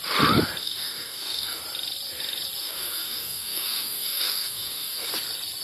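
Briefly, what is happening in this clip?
Insects chirping in the rice paddy: a steady, high, evenly pulsed trill.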